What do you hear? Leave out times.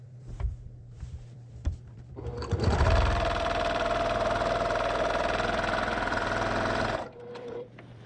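Brother PQ1500SL straight-stitch sewing machine running fast while free-motion quilting.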